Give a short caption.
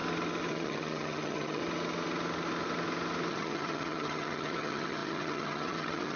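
Chinon 2000GL dual-gauge 8mm cine projector running a film, its motor and film transport making a steady mechanical whir with a constant low hum.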